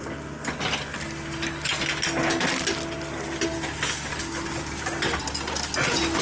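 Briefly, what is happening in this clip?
Komatsu crawler excavator's diesel engine running steadily, with irregular cracks and clanks as it scrapes through soil, roots and branches.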